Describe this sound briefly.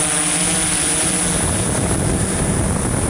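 DJI S1000+ octocopter's electric motors and propellers buzzing steadily in flight, with a constant high whine over the hum.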